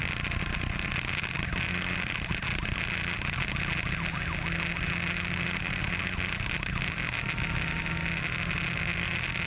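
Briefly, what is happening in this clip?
Motorcycle engines running at speed, revs rising and falling, over steady wind and road noise.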